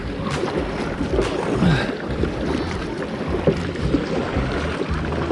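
Kayak paddle strokes splashing and pulling through river water, hard steady paddling against the current, with wind rumbling on the microphone.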